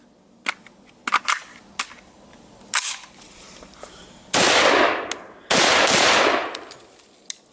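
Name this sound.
gunshot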